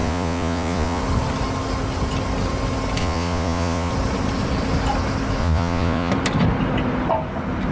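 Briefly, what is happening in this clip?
Electric slide-out mechanism of a fifth-wheel RV running with a steady motor hum as the slide retracts.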